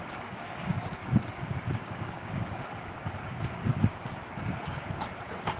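People eating rice by hand from steel plates: soft, irregular chewing and handling thumps, with small sharp clicks of fingers and food on the metal plates, over a steady background hiss.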